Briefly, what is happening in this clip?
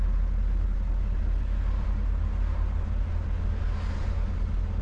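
Hyundai coach's engine and road noise heard from the driver's seat while cruising: a steady low rumble with a constant engine drone.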